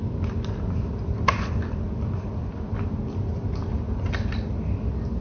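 Scattered light clicks and taps of a clear plastic cake container being handled while a baby monkey picks at the cake, over a low steady hum. The sharpest click comes about a second in.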